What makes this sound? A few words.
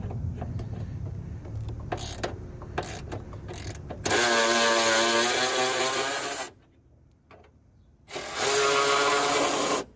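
cordless ratchet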